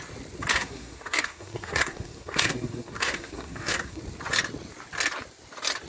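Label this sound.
footsteps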